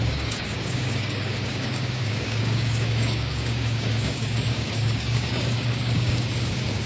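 Steady rain hiss with a constant low rumble underneath.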